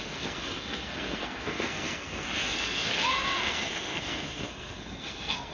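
Ski-runner snow sled being towed over snow behind a bicycle: a rushing hiss of runners and tyres sliding through the snow, swelling about halfway through. Two brief high squeaks come through it.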